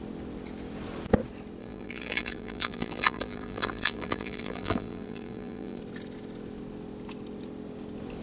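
Scattered light clicks and taps from a small electric sewing machine motor's parts as its housing is handled and fitted together, with one sharper click about four seconds in. A faint steady hum lies underneath.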